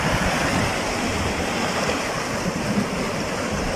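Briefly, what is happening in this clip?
Sea surf washing over shoreline rocks: a steady rushing hiss of breaking waves.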